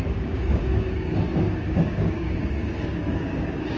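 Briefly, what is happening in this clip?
Yokohama Municipal Subway 3000R train running through a tunnel, heard from inside the car: a heavy rumble of wheels on rail with a few wheel clicks.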